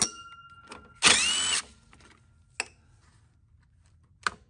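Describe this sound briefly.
Cordless drill with a socket bit backing out the bolts that hold the air filter housing on a small mower engine.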